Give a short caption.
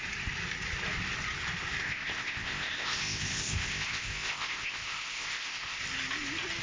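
Heavy rain pouring down in a steady hiss, falling hard on the street, lawn and tree leaves.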